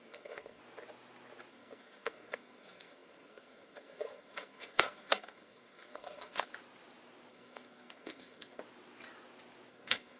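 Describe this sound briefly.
Hands opening a small perfume bottle's packaging: scattered light clicks, scrapes and rustles as the bottle and its wrapping are worked free.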